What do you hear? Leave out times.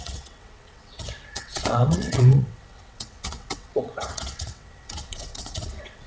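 Typing on a computer keyboard: a short run of scattered keystroke clicks, with a man talking between them.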